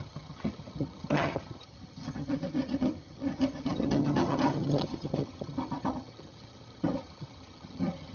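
Kitchen knife on a wooden cutting board while filleting horse mackerel: scattered taps and scraping as the blade works through the fish and meets the board. There is a sharp knock about a second in and a busier stretch of cutting noise in the middle.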